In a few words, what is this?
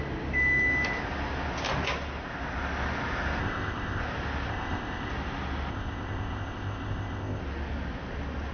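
microwave oven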